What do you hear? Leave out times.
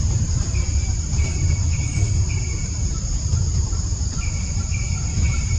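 Forest ambience: a steady high-pitched insect drone.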